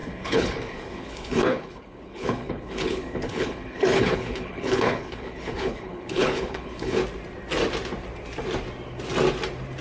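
A spoon stirring caramel-coated popcorn in a large roasting pan: irregular scraping and rustling, with a knock of the spoon against the pan every second or so, the loudest about one and a half seconds in.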